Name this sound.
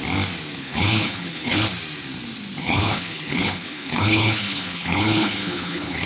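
brush cutter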